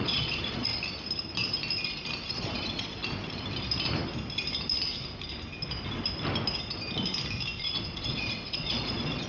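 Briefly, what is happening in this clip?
Continuous high tinkling and jingling of chimes, dense and unbroken.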